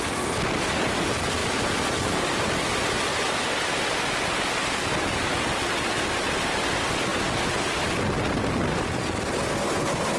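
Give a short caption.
Onboard a Sodi rental kart on a hot lap: the kart's engine running hard, its pitch drifting up and down with speed through the corners, under a heavy rush of wind and road noise on the camera microphone.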